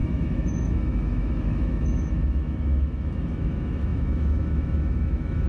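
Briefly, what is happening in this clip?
Airliner cabin noise as the plane rolls along a wet runway: a steady jet-engine hum with a few constant tones over a loud low rumble.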